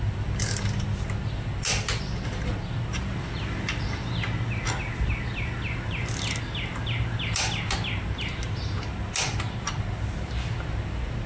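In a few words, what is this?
torque wrench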